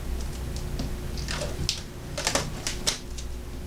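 Fingertips and nails rubbing, scratching and picking at dried liquid latex on the edge of a cured resin tray, giving a few short scratchy clicks, most of them in the second half.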